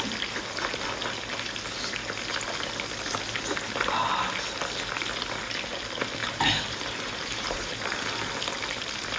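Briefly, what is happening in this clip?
Wet crackling and squelching of sea-snail meat coated in spicy sauce being pulled from its shell and handled close to the microphone.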